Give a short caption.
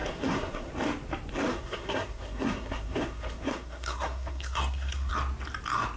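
Close-miked crunching and chewing of Oreo O's chocolate cereal, a fast run of crisp crunches.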